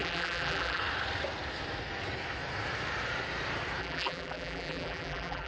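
Steady noise of heavy rain, with a single sharp click about three and a half seconds in.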